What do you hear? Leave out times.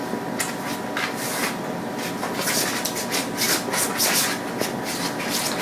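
A miniature schnauzer and a standard schnauzer puppy play-wrestling: irregular scuffling, scrabbling paws and claw taps on a wooden floor and a fabric mat.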